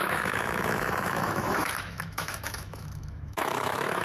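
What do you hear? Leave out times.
Skateboard rolling on rough tarmac on new, larger OJ urethane wheels.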